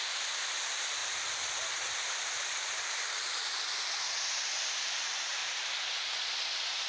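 Muddy floodwater pouring over an eroded earth bank into a gold-mining pit, a loud, steady rush of water: river water breaking in and flooding the workings.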